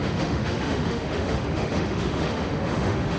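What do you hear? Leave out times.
HO scale model freight cars rolling across a model trestle bridge.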